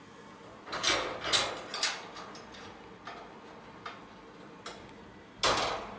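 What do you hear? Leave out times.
White wire pet cage being handled at its metal latch and door.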